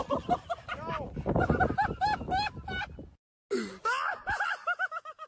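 Excited voices laughing and crying out in quick high-pitched bursts several times a second. About halfway through the sound cuts out abruptly for a moment, then more laughing and shrieking follows.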